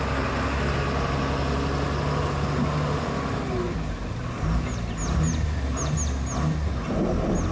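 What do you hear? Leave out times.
Bus diesel engine running under load as the bus crawls up a muddy track.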